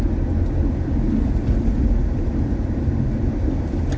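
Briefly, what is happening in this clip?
A car driving on city roads.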